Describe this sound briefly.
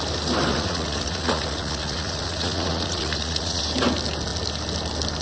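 Water splashing and dripping against a ship's hull as a rescue net with a person in it is lifted out of the sea, over a steady low hum.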